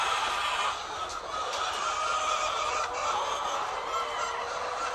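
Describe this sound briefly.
A large flock of white laying hens clucking and calling over one another in a continuous din.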